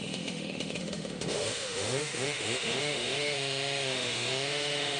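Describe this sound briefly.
Large Stihl chainsaw bucking a trembesi log, its engine held high under load with the pitch wavering and dipping briefly as the chain bites.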